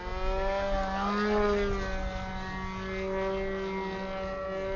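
Skymaster F3A radio-control aerobatic model airplane's motor and propeller running in flight, a steady buzzing tone. The pitch climbs as the throttle comes up at the start, lifts briefly about one and a half seconds in, then holds steady.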